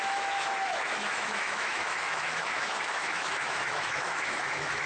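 Congregation applauding, a steady spell of clapping from many hands.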